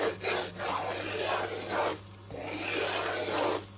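Wooden spatula scraping and stirring semolina as it roasts in ghee in a kadhai, in repeated rasping strokes with a short lull about two seconds in.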